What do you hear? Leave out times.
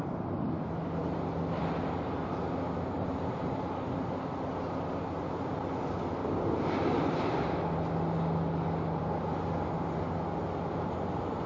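Steady outdoor rumble of traffic with wind on the microphone.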